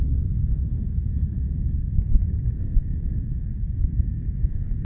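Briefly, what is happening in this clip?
Loud, steady low rumble of wind and movement on a moving action camera's built-in microphone, broken by frequent irregular knocks and rattles.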